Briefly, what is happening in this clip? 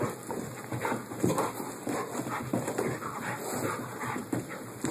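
Dog making faint whimpering and panting sounds, in many short irregular bursts.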